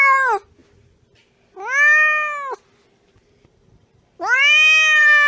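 Kitten meowing three times: two short meows about two seconds apart, then a longer, drawn-out meow near the end that slowly falls in pitch.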